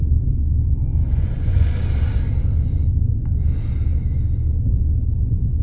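Steady low rumble inside a car's cabin in slow city traffic, with a soft hiss that swells and fades about a second in, and a couple of faint clicks.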